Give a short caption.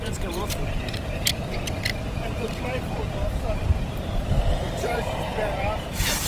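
Scale RC rock crawler working over rock, its tyres and chassis knocking and scraping on the stone in many sharp, irregular clicks.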